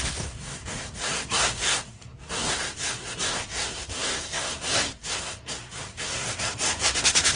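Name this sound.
paintbrush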